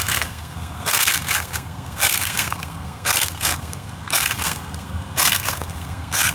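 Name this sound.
stress ball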